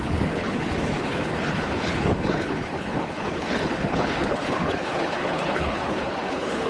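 Single-deck bus engine running as the bus pulls slowly away, with wind on the microphone.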